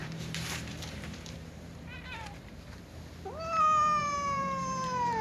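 Domestic cat meowing: a short call about one and a half seconds in, then one long drawn-out meow lasting about two seconds that rises at its onset and slowly falls in pitch.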